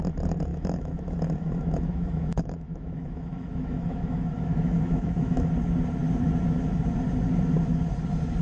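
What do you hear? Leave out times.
Steady wind and tyre-on-road noise from a camera mounted on a moving bicycle, with a low hum underneath.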